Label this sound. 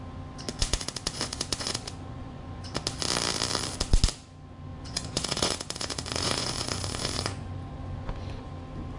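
welder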